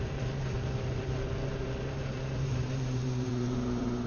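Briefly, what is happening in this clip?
Toyota Celica All-Trac's turbocharged four-cylinder engine heard from inside the cabin, running hard on track.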